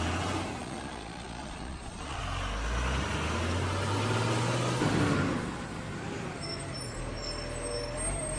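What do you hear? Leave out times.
Dubbed heavy truck engine sound, revving up and down in pitch, standing in for a toy crane truck.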